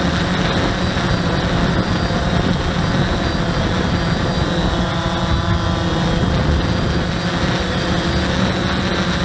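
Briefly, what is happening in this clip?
DJI Phantom quadcopter's motors and propellers whirring steadily, heard from the camera mounted on the drone itself, with a constant high whine over the hum.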